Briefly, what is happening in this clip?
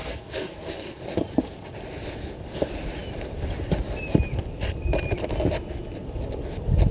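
Open bush ambience.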